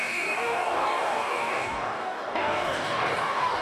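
Gymnasium game-clock buzzer sounding one steady, high-pitched tone that cuts off suddenly about two seconds in, signalling that the period's clock has run out to 0.0. Crowd noise runs underneath and returns louder near the end.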